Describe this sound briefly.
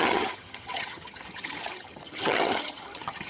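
Muddy ditch water being bailed by hand with a plastic bucket.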